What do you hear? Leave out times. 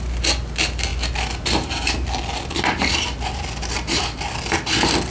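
Scissors snipping through glossy magazine paper in many short, irregular cuts, with the page rustling as it is turned.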